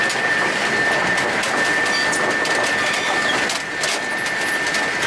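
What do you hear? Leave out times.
Steam-driven sawmill drive machinery running: belts, pulleys, chains and gearing clattering.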